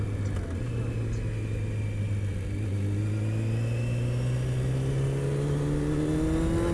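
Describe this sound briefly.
Honda CBR600 inline-four engine pulling under acceleration.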